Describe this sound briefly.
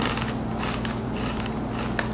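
Kettle-cooked potato chips crunching as a person bites and chews them: irregular sharp crunches with short pauses between.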